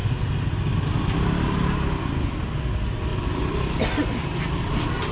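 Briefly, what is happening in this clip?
Motorbike engines running close by in a narrow market alley, a steady low rumble.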